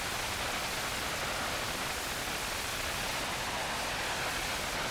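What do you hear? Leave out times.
English Electric Lightning's Rolls-Royce Avon turbojets running on the ground at high power with a dense, loud roar.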